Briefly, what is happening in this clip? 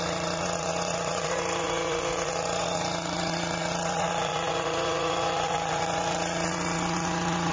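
Small petrol engine of a long-reach hedge trimmer running steadily at high speed while it cuts the hedge, its pitch wavering slightly with the load.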